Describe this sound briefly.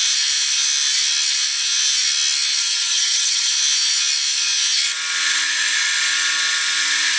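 Small electric sharpener's motor running steadily while the brazed tip of a lathe parting tool is ground on its diamond disc.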